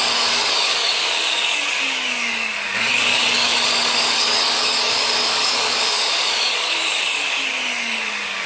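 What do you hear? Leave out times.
Old corded circular saw (Skilsaw) switched on and spinning free with no cut, giving a steady high motor whine.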